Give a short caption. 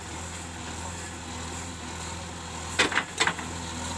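JCB 3DX backhoe loader's diesel engine running steadily under load as the backhoe digs soil.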